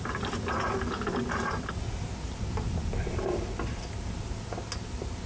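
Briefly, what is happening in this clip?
Pipe wrenches gripping and turning galvanized steel pipe: irregular metallic clicks and scrapes as the jaws bite and the pipe turns.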